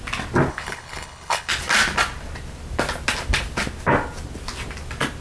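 A deck of tarot cards handled in short bursts of shuffling and tapping, with the loudest burst about two seconds in.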